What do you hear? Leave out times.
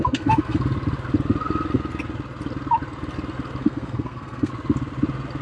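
Quad (ATV) engine running at trail speed over rough ground, with scattered clattering knocks.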